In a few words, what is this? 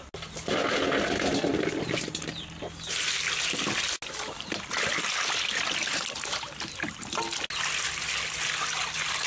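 chicken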